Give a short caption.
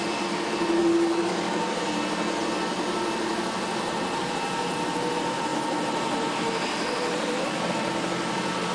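Salla 350BTSL2 floor scrubber-dryer running steadily: the even rush of its suction motor pulling water up through the rear squeegee, with a steady whine over it.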